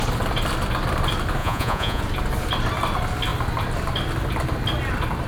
Huazong Rd., Xuejia Dist., Tainan City - Outside the convenience store
Outside the convenience store, Traffic sound, discharge
Binaural recordings, Sony PCM D100+ Soundman OKM II